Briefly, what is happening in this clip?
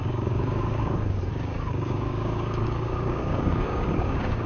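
Motorcycle engine running at low, steady revs while the bike rolls over loose rocks and gravel.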